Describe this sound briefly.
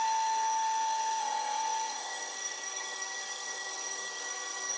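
Lathe facing a large metal flywheel disc: the machine's steady whine with a ringing hum from the disc, which is held only near its centre and close to chattering under a light cut.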